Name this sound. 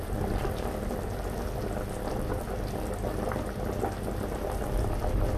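boiling pot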